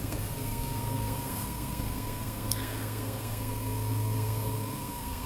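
Steady low electrical hum and hiss with a faint high tone, broken by a couple of sharp computer-keyboard clicks as a command is entered; the low hum stops about four and a half seconds in.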